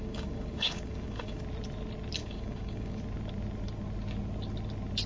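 Steady low hum of a car idling, heard from inside the cabin, with a few short wet clicks and smacks of someone eating chicken wings off the bone.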